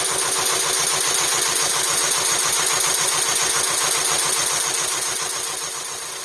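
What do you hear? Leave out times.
Narrowboat engine running steadily close by.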